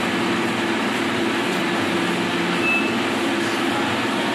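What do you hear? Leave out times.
Steady running noise of workshop machinery, an even mechanical drone with a low hum that does not change while the lathe chuck is stopped and a part is handled.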